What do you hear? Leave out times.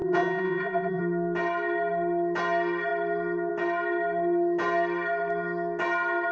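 The largest bell (Glocke 1, tuned to f') of a four-bell Catholic church tower, swinging and ringing on its own.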